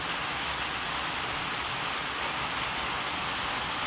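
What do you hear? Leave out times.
Rain falling steadily during a sunshower, an even hiss.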